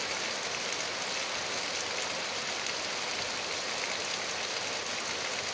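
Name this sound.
rain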